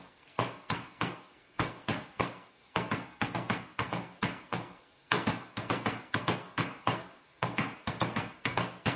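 Fluffy-headed pipe-band tenor drum mallets striking in the drum salute's tenor rhythm: dull thuds several a second, with a couple of short breaks, stopping just before the end.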